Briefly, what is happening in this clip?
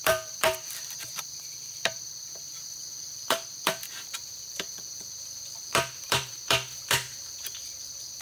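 Wood-handled chisel struck with a wooden mallet, cutting a slot into a green bamboo pole.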